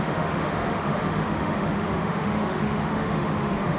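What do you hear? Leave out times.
Subway train in an underground station giving a steady, unchanging low hum and rumble.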